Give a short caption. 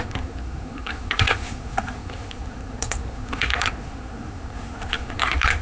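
Fast typing on an SK61 60% keyboard with Gateron optical red switches, set on a desk mat: a continuous run of key clicks with a few brief pauses.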